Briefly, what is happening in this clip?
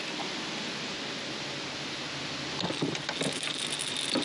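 Fishing tackle handled aboard a kayak.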